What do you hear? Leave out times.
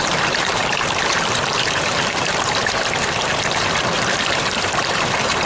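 Steady trickling and splashing of water circulating in a home aquarium, with a fine crackle of small splashes throughout.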